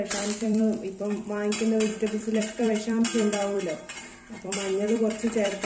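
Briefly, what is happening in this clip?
Steel spatula scraping and clacking against a cast-iron dosa tava as a thick ragi and sprouted-moong dosa is pressed and flipped, with frying sizzle, over a low wavering hum.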